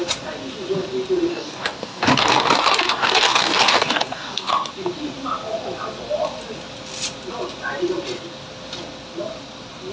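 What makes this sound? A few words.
dry noodles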